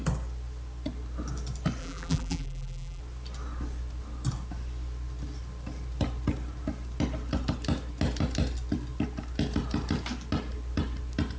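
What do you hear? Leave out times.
Computer keyboard keystrokes and clicks, tapped irregularly in quick clusters.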